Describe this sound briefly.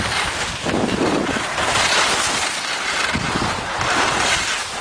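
Skis sliding and scraping over snow on a downhill run, a steady rushing hiss with small scrapes, and wind buffeting the microphone.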